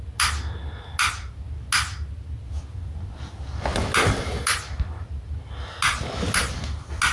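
A light switch clicking on and off about nine times in quick succession, with a short pause partway through: the power to an IKEA Trådfri bulb is being cycled six times to reset it for pairing.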